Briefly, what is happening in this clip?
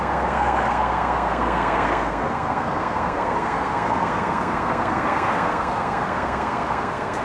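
City street traffic: a steady wash of passing cars on a wide road.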